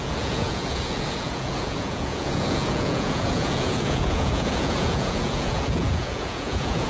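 Sea water rushing and churning along the hull of a moving ship, a steady wash with wind buffeting the microphone in low rumbles.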